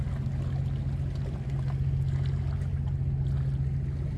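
A steady low engine hum with an even, unchanging pitch, under a faint wash of water.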